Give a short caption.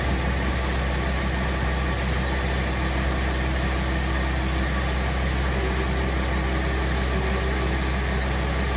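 A diesel engine idling steadily.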